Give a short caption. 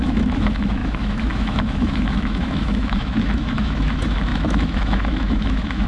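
Wind buffeting the microphone in a steady low rumble.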